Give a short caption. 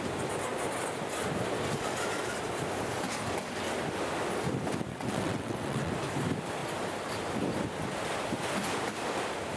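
Autorack freight cars rolling past close by: a steady rushing noise of steel wheels on rail that keeps on without a break.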